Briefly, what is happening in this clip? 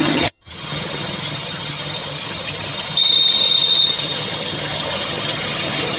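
Traffic on a waterlogged road: auto-rickshaw and motorcycle engines running and tyres wading through floodwater.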